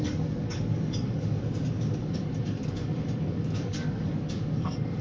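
Steady low machinery hum inside a tower crane's operator cab, with faint scattered clicks.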